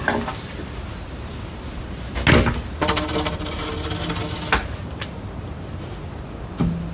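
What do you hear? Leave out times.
Sharp knocks and taps of bamboo poles being handled and set in place, scattered through.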